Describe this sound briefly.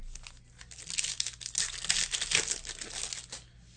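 Foil football-card packs being crinkled and torn open by hand, with a few sharp knocks.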